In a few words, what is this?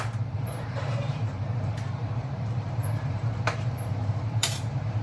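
spoon and wok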